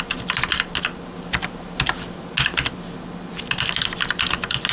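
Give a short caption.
Typing on an Anne Pro 2 60% mechanical keyboard fitted with NovelKey Cream switches lubed with Krytox 205g0, set on a deskmat: a fast, continuous run of key clacks with a few short pauses.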